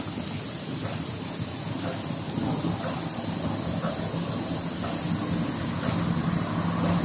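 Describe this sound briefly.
Steady background chirring of crickets, a continuous high-pitched drone.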